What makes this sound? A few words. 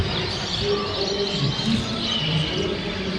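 caged birds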